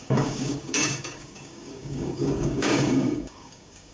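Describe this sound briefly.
Countertop electric oven's glass door opened and its wire rack and metal baking pan handled inside: bouts of metal scraping and clattering.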